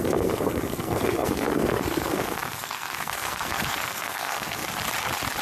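Light rain falling, a dense steady patter of drops; a fuller, deeper layer beneath it fades away about two and a half seconds in.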